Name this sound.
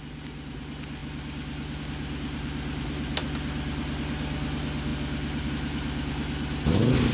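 car engine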